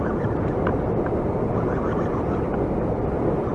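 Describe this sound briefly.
Steady rushing noise of wind and water around a kayak at sea, with a few faint small ticks.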